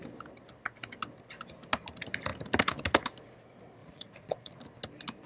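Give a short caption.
Typing on a computer keyboard: quick runs of soft key clicks.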